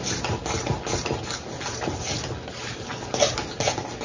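Spoon stirring a thick macaroni and cheese mixture in a stainless steel saucepan: a repeated scraping, a few strokes a second.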